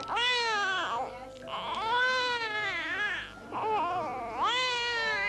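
A baby crying: three wailing cries, each rising and then falling in pitch, the middle one the longest.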